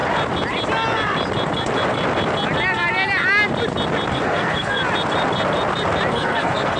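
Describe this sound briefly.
Loud, constant rush of wind on the microphone mixed with motorbike engines running alongside a galloping horse cart.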